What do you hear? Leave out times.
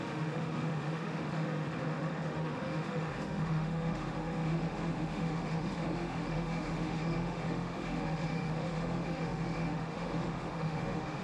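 Scotchman cold saw running with a steady low hum as its blade cuts through 2-inch square metal tube.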